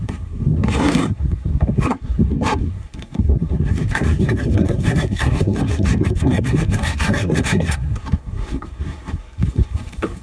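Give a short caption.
Metal hive tool scraping hardened propolis off the wooden frame rest of a beehive box. A few separate strokes come first.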